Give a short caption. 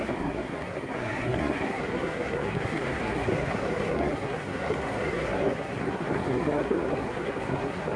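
Steady rushing noise of wind blowing over the microphone, unbroken.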